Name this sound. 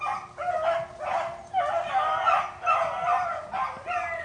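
dog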